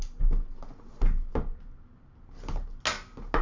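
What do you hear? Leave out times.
Hands opening a cardboard hockey card box: a string of short, separate scrapes, taps and rustles of cardboard and wrapping.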